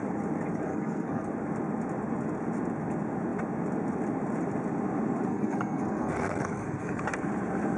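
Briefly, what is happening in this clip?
Steady roar of engines and airflow inside the cabin of a Boeing 757 as it arrives.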